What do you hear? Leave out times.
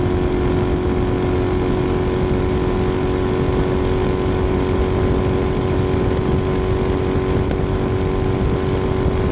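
Twin-turbo V8 of a 1600-plus-horsepower ski race boat running flat out at steady high revs, one unbroken engine note that holds its pitch.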